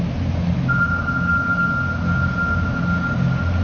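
Steady low room hum, joined about a second in by a thin, steady high whine that holds on without fading.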